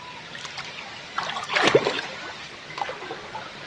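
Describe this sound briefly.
Waterfall water splashing and trickling into its pool, rising and falling unevenly.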